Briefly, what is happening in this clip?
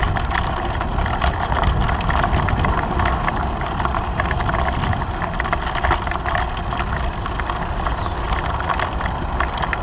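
Bicycle riding over bumpy meadow grass, heard through a bike-mounted action camera: a steady low rumble of wind and ground noise with many small knocks and rattles from the frame and mount.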